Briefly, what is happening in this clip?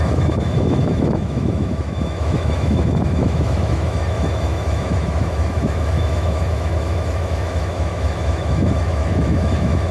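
EMD SD40-2 diesel-electric locomotives, their 16-cylinder two-stroke engines running with a steady low rumble as the units roll slowly past, with the sound of wheels on the rails.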